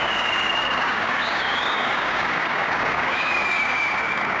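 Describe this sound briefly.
Arena crowd applauding steadily, with loud whistling over the clapping in long held notes that rise and fall.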